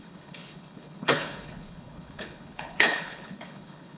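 Plastic retaining clips of a TRD Pro grille insert snapping into a Tacoma grille shell as they are pressed home: two sharp snaps about a second and a half apart, with fainter clicks between them.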